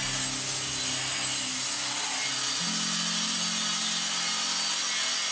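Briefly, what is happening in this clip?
Table saw blade cutting through a plywood board fed by hand, a steady, even sawing noise.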